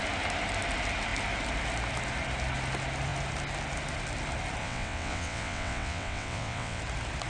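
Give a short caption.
Container freight train rolling away along the track.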